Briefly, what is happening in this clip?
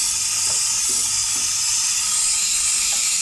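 Water spraying from a trigger nozzle on a garden hose as plants are watered, a steady hiss.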